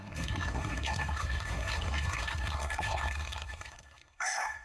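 Flowing water, like a small stream running, for about four seconds and then fading. Near the end a rooster starts crowing loudly.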